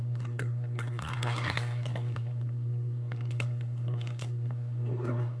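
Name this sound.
candy bag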